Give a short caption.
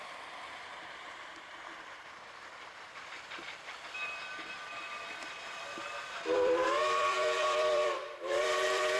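Durango & Silverton K-28 2-8-2 steam locomotive #473 running light, hissing steam as it approaches.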